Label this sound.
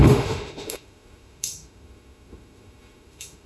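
cardboard packaging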